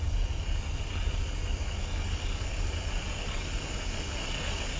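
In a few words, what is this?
camera hiss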